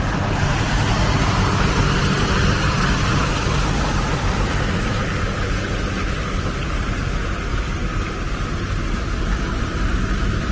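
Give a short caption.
A motor vehicle's engine runs steadily with a low hum.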